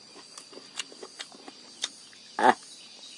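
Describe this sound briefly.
A person chewing thin lime slices eaten rind and all.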